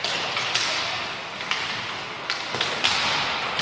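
Inline hockey in a reverberant hall: skate wheels rolling on a wooden floor, with sharp, irregular clacks of hockey sticks striking the puck and the floor, about seven in four seconds.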